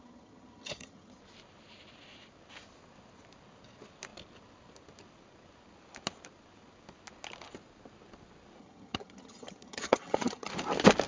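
Paper pages of a book being handled and turned: scattered light clicks and rustles, then a longer stretch of louder paper rustling and crinkling about nine seconds in.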